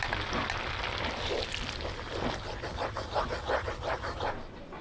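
Tomato paste sizzling and crackling in hot melted butter in a wok as it is scraped from a bowl and stirred with a wooden spoon, with two sharp taps of the spoon near the start.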